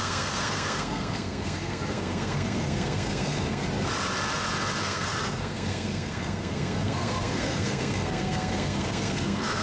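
Brother twin-needle industrial sewing machine stitching in three short runs, over the steady hum of a garment-factory floor full of machines.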